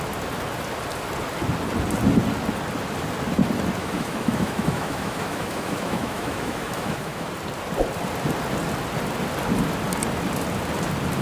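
Heavy rain pouring steadily, with a few low thuds of thunder between about one and a half and four and a half seconds in.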